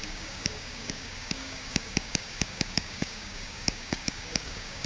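Stylus tapping on a drawing tablet while handwriting: about fifteen sharp, uneven taps, thickest around the middle, over a steady hiss.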